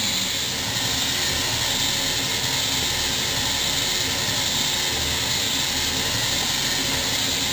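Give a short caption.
Fischertechnik paternoster lift model running: its small electric motor whirring steadily as it drives the plastic gears and chains.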